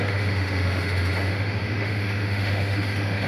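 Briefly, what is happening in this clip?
Excavator with a vibratory sheet-pile driver, its engine running with a steady low hum.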